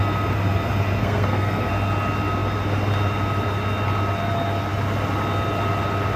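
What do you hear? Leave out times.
Cabin noise of a UH-1Y Venom helicopter: the steady whine of its turboshaft engines and gearbox, several high tones held over a constant low hum.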